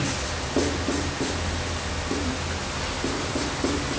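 Marker pen writing on a white board: a string of short, faint strokes as an arrow and letters are drawn.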